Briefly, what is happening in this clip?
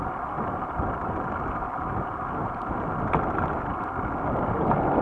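Wind rushing over the microphone of a moving bicycle, mixed with tyre-on-asphalt rumble, with a few sharp knocks scattered through.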